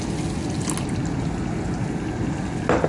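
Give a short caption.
Milk poured from a bowl into a pan of chicken 65 sauce, over the steady low sound of the sauce simmering.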